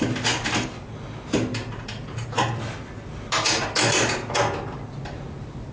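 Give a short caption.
Small metal wrench clicking and scraping against the bolts and steel bracket of a generator's front support stand as the bolts are tightened, in faint, irregular clusters of short ticks.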